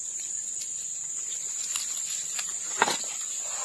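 Steady high-pitched drone of insects, with one short, sharp handling sound about three seconds in, the loudest thing heard.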